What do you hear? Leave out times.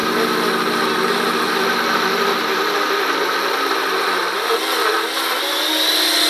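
NutriBullet personal blender motor running steadily as it blends soaked sea moss and water into a smooth gel.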